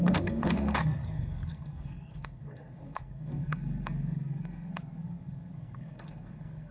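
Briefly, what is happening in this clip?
Small plastic toy kitchen pieces clicking and tapping as they are handled and opened, with a few sharp clacks as pieces are set down on a concrete floor.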